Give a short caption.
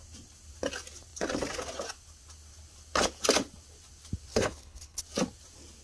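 A cockatiel pecking and scratching inside a brown paper grocery bag: irregular sharp taps and clicks of beak and claws on the paper, with a few longer paper rustles and crinkles along the way.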